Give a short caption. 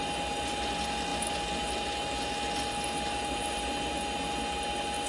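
Mini lathe running steadily with a steady whine, its parting blade feeding into a 1-1/4 inch 1018 steel rod to cut it off.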